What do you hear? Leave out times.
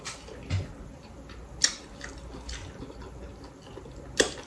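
Close-up chewing and crunching of tortilla-chip nachos.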